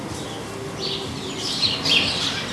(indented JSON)
{
  "title": "Berlin Bürknerstr., backyard window - sparrows in front of my window",
  "date": "2008-09-10 12:00:00",
  "description": "10.09.2008 12:00\nall at once there were a bunch of clamorous sparrows in front of my window",
  "latitude": "52.49",
  "longitude": "13.42",
  "altitude": "45",
  "timezone": "Europe/Berlin"
}